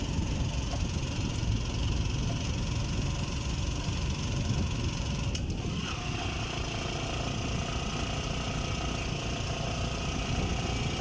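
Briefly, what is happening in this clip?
Motorcycle engine running steadily on the move.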